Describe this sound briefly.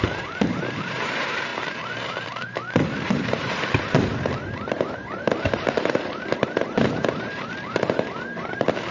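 Fireworks display: aerial shells bursting with repeated sharp bangs and crackle.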